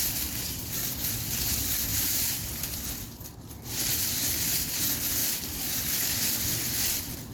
Sound effects > Objects / House appliances
VEGEMisc-Samsung Galaxy Smartphone, CU Bush, Rustle Nicholas Judy TDC
A bush rustling.
bush, foley, Phone-recording, rustle